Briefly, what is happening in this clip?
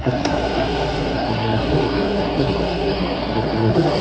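Sotetsu 9000 series electric train pulling out of a station: the VVVF-inverter traction motor whine climbs steadily in pitch as it accelerates.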